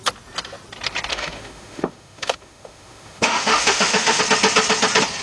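Ford Ranger's 2.3-litre four-cylinder engine cranking on the starter for about two seconds, an even chugging of about seven strokes a second, then stopping without ever catching: the engine cranks but will not start. A few sharp clicks come before the cranking.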